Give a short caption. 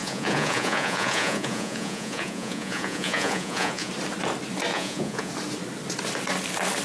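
Clear plastic bag and paper crinkling and rustling as they are handled, with irregular crackles.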